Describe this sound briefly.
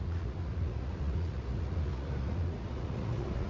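Large exhibition hall ambience: a steady, loud low hum over a constant even wash of background noise, with no clear single event.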